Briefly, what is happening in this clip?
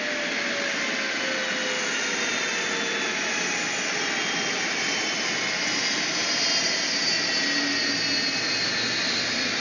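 F-35's Pratt & Whitney F135 jet engine whining on the ground, its pitch falling slowly and steadily as it winds down.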